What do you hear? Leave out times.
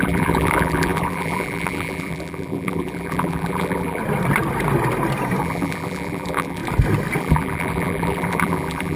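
Underwater sound of a scuba regulator.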